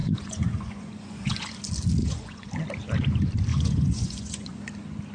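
Wooden canoe paddle strokes in lake water: small splashes and water trickling and dripping off the blade, with a few dull low thuds at irregular intervals.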